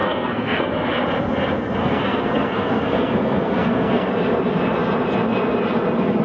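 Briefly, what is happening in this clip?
Twin jet engines of an easyJet Airbus airliner climbing out after takeoff: a steady, dense rumble with a crackling edge and a faint whine, slowly growing louder.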